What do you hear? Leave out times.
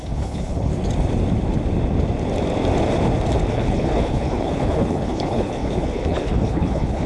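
Wind buffeting a helmet-mounted camera's microphone on a fast downhill mountain bike run, mixed with the tyres rolling over the dirt trail and scattered clicks and rattles from the bike over bumps.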